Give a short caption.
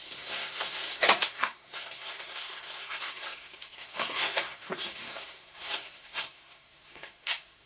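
Irregular ticks from a Geiger counter with a Soviet STS tube, mixed with rustling handling noise.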